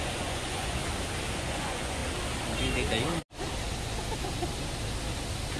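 Steady outdoor background noise with faint voices of a crowd, broken by a momentary dropout to silence about halfway through.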